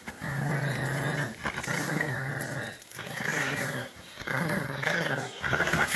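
Chihuahua puppy growling playfully while tugging on a plush toy, in about five growls of roughly a second each with short breaks between.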